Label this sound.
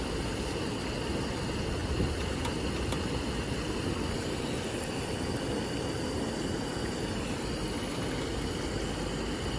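boiling water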